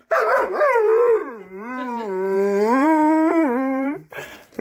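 A short buzzy fart noise, then a large shaggy dog answering with one long howl that wavers up and down in pitch for about four seconds. Near the end the dog starts another howl.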